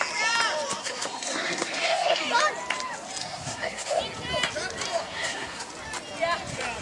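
Several people's voices calling out and chattering at once, with no clear words.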